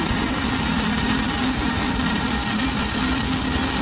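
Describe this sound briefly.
Stick-welding arc from a 5/32-inch 6010 electrode crackling and hissing steadily as a bead is run on steel pipe, with a faint low hum underneath.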